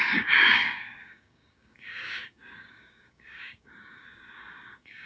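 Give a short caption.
Breathing close to the microphone.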